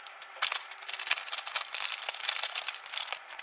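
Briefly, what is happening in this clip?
Paper sacks of concrete mix and hydrated lime crinkling and rustling as they are handled.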